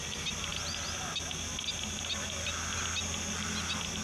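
Many wild birds at a wetland calling at once: a dense scatter of short, high chirps and quick upward-flicking calls, over a steady low hum.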